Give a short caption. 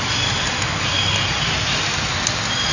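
Steady low rumble and hiss of background noise.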